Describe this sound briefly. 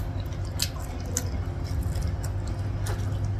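Close-up eating sounds: chewing with sharp little clicks, and wet squishing as rice and sauce are worked by hand. A steady low hum runs underneath.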